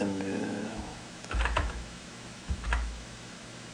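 A few keystrokes on a computer keyboard: a quick cluster of clicks about one and a half seconds in and one more near three seconds, each with a dull low thud.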